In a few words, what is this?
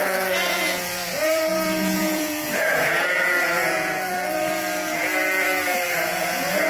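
sheep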